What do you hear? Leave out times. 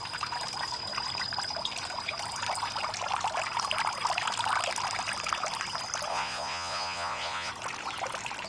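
Water splashing and trickling steadily from a tiered garden fountain.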